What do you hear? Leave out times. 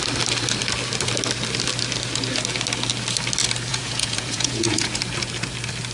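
N scale model trains running on the track.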